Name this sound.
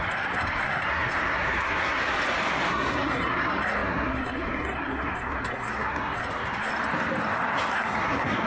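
traffic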